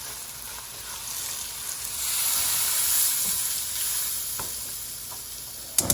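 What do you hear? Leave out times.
Spice powders and fried onions sizzling in oil in a nonstick frying pan while a silicone spoon stirs and scrapes them through.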